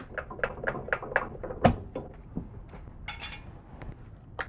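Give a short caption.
Irregular small clicks and taps of a screwdriver prying at a plastic electrical connector under a vehicle's rear bumper.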